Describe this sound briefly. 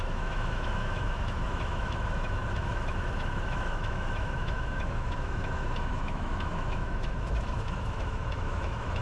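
Semi truck's diesel engine and road noise droning steadily in the cab while driving on the highway.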